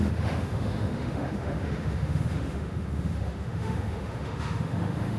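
Steady street traffic noise from passing road vehicles, with a low hum underneath.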